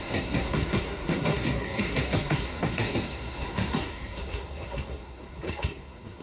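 Shin-Keisei Line electric commuter train pulling out and passing close by, its wheels clacking in quick, regular beats over the rail joints. The clatter thins out about three and a half seconds in as the last car goes by, and fades as the train moves away.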